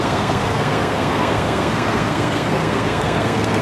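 Steady city traffic noise, an even rush of sound with a low hum underneath and no distinct events.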